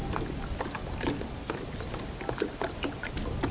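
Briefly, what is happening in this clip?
Wetland field sound: many short, scattered animal calls over a steady low rumble and a faint steady high hiss.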